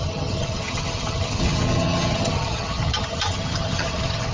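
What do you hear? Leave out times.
2011 Maruti Suzuki Swift with its engine running, the rumble swelling a few times, and several sharp metallic clicks from the car. This fits the rear-end noise that the mechanic puts down to a small crack in the rear beam axle, which makes itself heard in reverse and under load.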